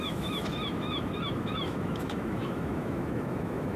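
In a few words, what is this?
bird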